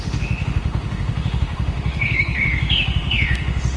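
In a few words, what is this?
engine and birds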